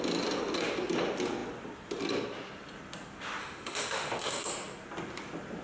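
Scattered light metallic clicks and knocks of hands handling a workpiece in a lathe chuck, with a quick run of clicks about three and a half seconds in.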